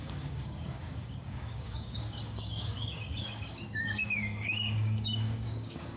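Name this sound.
bird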